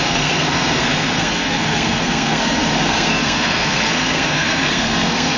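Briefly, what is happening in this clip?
Steady jet engine noise from a Boeing 767-300F freighter climbing out after takeoff.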